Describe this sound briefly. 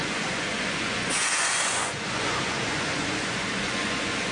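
A man breathing out sharply through his mouth on each repetition of a dumbbell stiff-leg deadlift.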